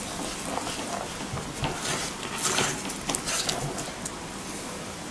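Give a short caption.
Silicone spatula stirring a sticky yeast batter in a glass bowl: irregular wet squelches and scrapes as the dough is folded together.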